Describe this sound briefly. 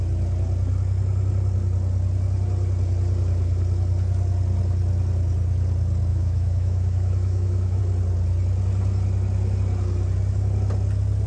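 1944 Willys jeep's four-cylinder Go-Devil flathead engine running under load as the jeep climbs a dirt trail. It pulls steadily.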